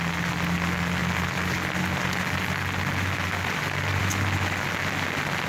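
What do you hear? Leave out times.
Steady rain falling on grass and a standing puddle, an even hiss with scattered ticks of single drops.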